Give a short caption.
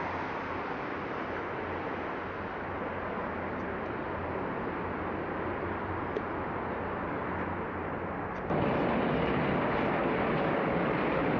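Heavy jet airliners on landing approach: loud, steady jet engine noise.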